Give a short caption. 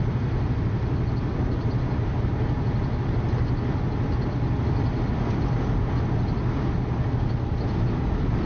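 Steady drone of a semi-truck's engine and road noise heard inside the cab while cruising at highway speed, with a constant low hum.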